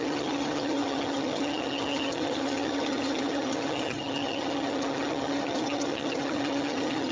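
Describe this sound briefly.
Bacon frying in a pan, a steady sizzling hiss with fine crackles.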